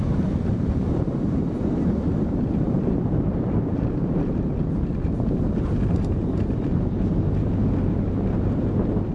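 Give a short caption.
Car driving along a gravel track: a steady low rumble of engine and tyres on gravel, with wind buffeting the microphone.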